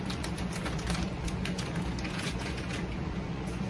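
Plastic candy bag crinkling and crackling as a hand rummages in it for gummies, a string of small irregular crackles over a steady low hum.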